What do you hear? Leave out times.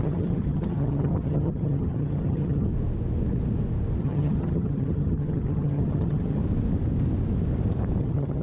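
Wind buffeting the microphone of a handlebar-mounted camera on a bicycle ride: a loud, steady low rumble.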